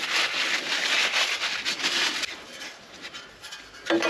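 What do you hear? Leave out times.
Paper towel rubbing and crinkling as oil is wiped from around a freshly hand-tightened oil filter and the oil pan, in two spells with many sharp little clicks and taps, thinning out to scattered clicks later.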